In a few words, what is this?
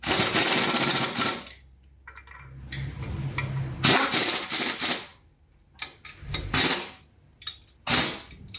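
ratchet wrench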